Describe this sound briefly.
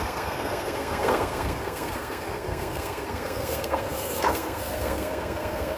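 Cat 312B hydraulic excavator's diesel engine running under load, its pitch rising and falling as it digs soil and swings to load a dump truck. Several sharp knocks come from the bucket working and soil dropping into the truck bed.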